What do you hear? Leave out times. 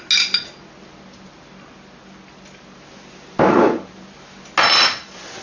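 A metal utensil clinking against glass as jalapeno peppers are taken from a jar into a glass blender jar.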